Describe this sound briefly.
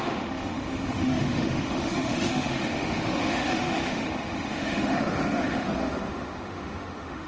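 Double-deck intercity through train passing non-stop at speed, its wheels clattering over the rail joints.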